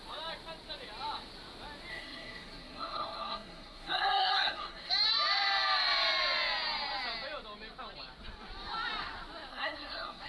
Shisan Rd., Chenggong Township - Tourists
Tourists from China, Sound of the waves, The weather is very hot
Taitung County, Taiwan, 8 September 2014, 10:34